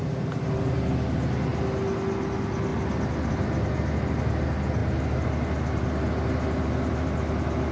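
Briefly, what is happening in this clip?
Denyo generator engine running at a steady speed with an even hum.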